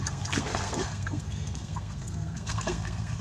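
Water splashing as macaques swim and play in a pond, with a burst of splashing about half a second in and another near the end, over a steady low hum.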